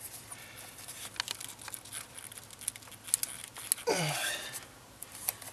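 Hands working plastic push-tab clips and rubber hoses loose from an engine's fuel-rail wiring, with scattered small clicks and rustles. About four seconds in there is a short squeal that falls in pitch.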